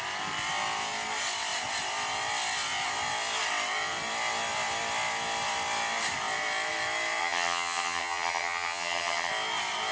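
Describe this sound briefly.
High-speed polisher with a buffing wheel loaded with brown Tripoli, running against an aluminum truck wheel to cut the oxidized metal.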